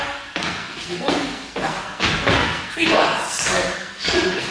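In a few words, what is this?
footsteps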